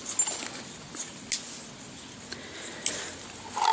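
Handling clicks from coiled cables and their connectors being lifted and knocked about inside a plastic case. There are a few sharp, separate clicks, and the loudest comes just before the end.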